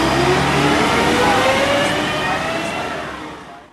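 Volvo B10M Mk3 bus with a ZF automatic gearbox accelerating away from a stop, its underfloor six-cylinder diesel rising in pitch, dropping once about a second in as the gearbox changes up, then climbing again. The sound fades out over the last second or so.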